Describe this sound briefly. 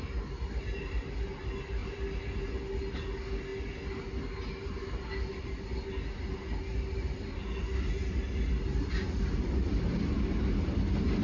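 Running noise of an Osaka Metro Tanimachi Line 22 series subway car heard from inside the car.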